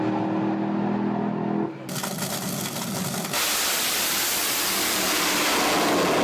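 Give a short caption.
Drag-racing car engines at wide-open throttle down the strip, a loud, continuous, rasping engine note.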